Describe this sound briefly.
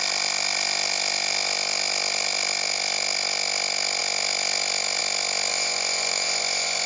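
Battery-powered portable tire inflator's 120 W motor and compressor running steadily, pumping up a tire as the pressure climbs. It grows slightly louder over the stretch.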